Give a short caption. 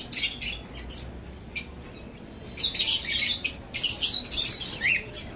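A flock of African lovebirds chattering with shrill chirps and squawks.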